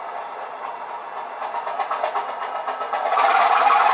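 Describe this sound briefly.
Model DEMU's DCC sound decoder playing through small sugar-cube speakers.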